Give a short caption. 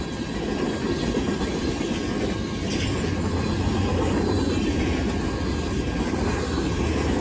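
Freight train cars rolling past close by: a steady heavy rumble of wheels on rail with a repeating clickety-clack of the wheels over rail joints, and a thin steady high tone running over it.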